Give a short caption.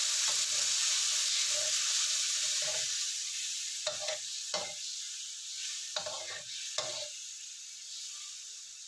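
Coconut milk poured into a hot wok of fried beef sizzles loudly.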